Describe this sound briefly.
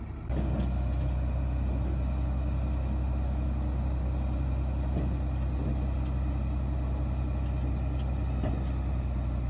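Heavy dump truck's diesel engine running at steady high revs while the tipper body raises and the load of soil pours out, with a couple of sharp knocks.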